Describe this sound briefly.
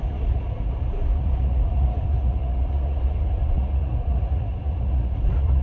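Passenger train running along the track, heard from inside the carriage: a steady low rumble with a faint even hum above it.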